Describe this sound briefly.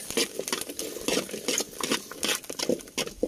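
Garlic, shallots and chilies sizzling as they are roasted in a pan.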